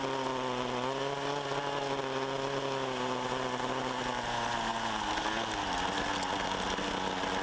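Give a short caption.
Kawasaki KSR-2's small two-stroke single-cylinder engine pulling the bike along a dirt trail.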